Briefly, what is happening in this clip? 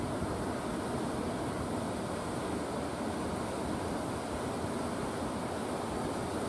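Heavy ocean surf breaking on the beach and around rocks: a continuous rushing wash of waves.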